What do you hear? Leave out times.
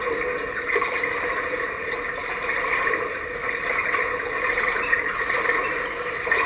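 Pool water lapping and gurgling against a camera sitting at the waterline, a steady fluctuating wash with many small ticks and splashes throughout.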